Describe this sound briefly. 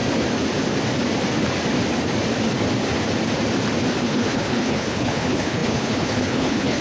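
Steady, even rushing noise that holds at one level with no breaks.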